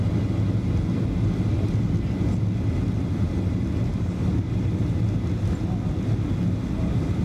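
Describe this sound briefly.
Steady cabin noise of a jet airliner moving along the ground: a constant low drone from the engines and wheels, with a faint steady high whine over it.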